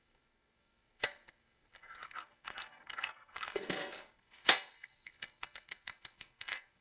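Small metallic clicks and rattles of a retaining ring being fitted with pliers on the crankshaft end of a Stihl MS 250-series chainsaw, over the clutch drum and sprocket, with one sharp metallic snap about four and a half seconds in. Near the end the clutch drum is turned by hand, with another click.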